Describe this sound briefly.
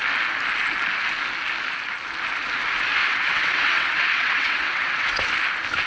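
Electric mountain bike riding a dirt forest trail.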